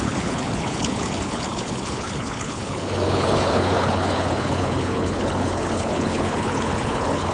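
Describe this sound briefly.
Low, steady rumble of city street traffic.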